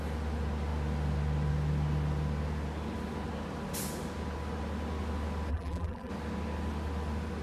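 Kawasaki-CRRC C151B electric multiple unit train humming steadily at the platform, with a short hiss of air about three and a half seconds in.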